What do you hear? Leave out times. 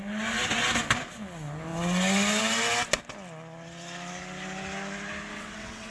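Drag cars launching and accelerating hard down the strip: an engine revs up sharply, a rapid string of crackling pops follows.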